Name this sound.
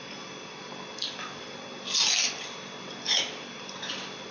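eating fruit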